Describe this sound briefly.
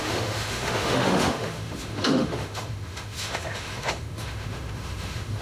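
A man taking off and hanging up his coat indoors: fabric rustling and handling noises.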